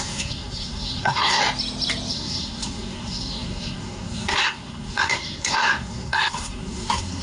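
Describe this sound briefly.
Metal spoons and dishes clinking and knocking against a stainless steel mixing bowl as pasta salad ingredients are tipped in and stirred, in scattered sharp clinks with quick clusters of them, over a steady low hum.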